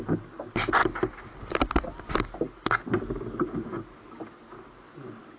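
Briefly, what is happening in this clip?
Lake water slapping and splashing irregularly against the hull of a waverunner sitting in the chop.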